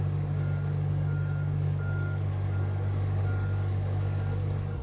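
Reversing alarm of an airport ground vehicle beeping at a steady pace, about one beep every three quarters of a second, over the loud steady low drone of its running engine. Both stop just before the end.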